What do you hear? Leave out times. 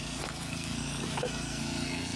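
Backpack brush cutter's small engine running steadily, with a few sharp clicks scattered through it.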